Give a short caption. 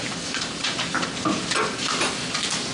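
A sheet of paper rustling and crinkling as it is folded and its creases pressed by hand, in an uneven string of short crackles.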